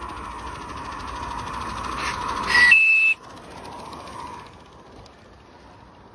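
Live-steam garden-railway locomotive running toward and past, its running sound building, then a short steam whistle blast about two and a half seconds in that steps up in pitch partway through and cuts off sharply.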